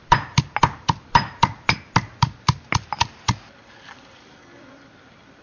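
Stone pestle pounding garlic in a granite mortar: a run of sharp, ringing stone-on-stone knocks at about four a second, stopping about three seconds in.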